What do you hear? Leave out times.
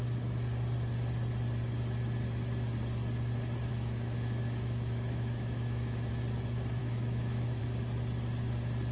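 Suzuki 80 hp four-stroke outboard motor running at steady cruising speed under a boat at sea, a steady low drone with a fainter whine above it. Wind buffets the microphone.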